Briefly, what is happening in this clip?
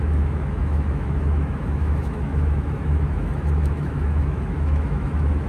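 Steady cabin noise of a jet airliner in flight: an even low rumble with a constant hiss over it.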